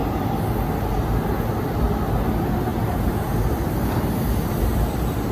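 Steady low hum of a JR Chūō-Sōbu Line electric commuter train standing at the platform with its on-board equipment running.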